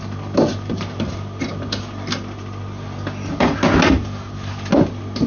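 Scattered hard plastic knocks and clicks as a mini food processor is handled: a spatula tapping against the plastic bowl, then the motor top being lifted and fitted onto the bowl, clattering several times near the end. A steady low hum runs underneath.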